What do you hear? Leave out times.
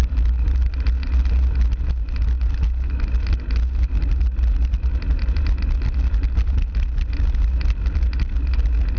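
Steady low wind rumble buffeting the microphone of a camera riding on a mountain bike, mixed with the tyres rolling over a dirt trail.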